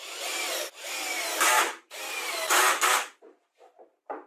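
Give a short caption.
Cordless drill-driver driving a screw into plywood.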